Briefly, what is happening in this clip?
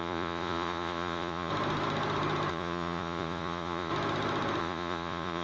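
Film projector running: a steady mechanical whir at an even level.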